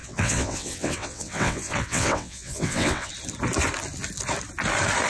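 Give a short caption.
Hand mixing crumbly roti dough of flour, chopped onion and green chilli with water.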